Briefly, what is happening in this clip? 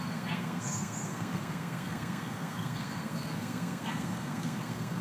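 Steady low outdoor background hum.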